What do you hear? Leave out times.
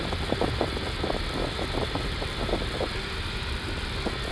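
Steady flight-deck noise of an Airbus A330-200 taxiing on idling engines, heard inside the cockpit: a constant hum and hiss with frequent small clicks and rattles.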